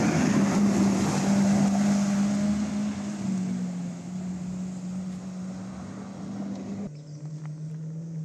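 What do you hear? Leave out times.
Modified Maruti Gypsy engines running hard as the vehicles drive through a shallow stream, with water splashing.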